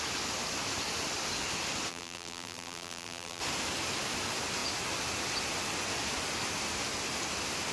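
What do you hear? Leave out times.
Heavy rain pouring down onto the street and pavement.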